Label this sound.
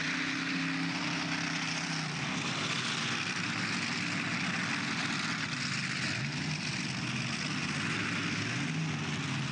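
pulling tractor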